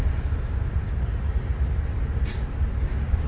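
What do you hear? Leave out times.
Inside a moving city bus: the steady low rumble of its engine and the road.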